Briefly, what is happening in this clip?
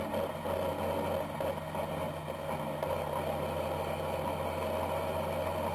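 Caterham R400's engine heard from the open cockpit.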